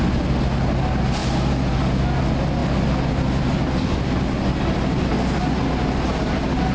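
Steady low engine hum of a diesel passenger train standing at the platform, with a single sharp click about one and a half seconds in.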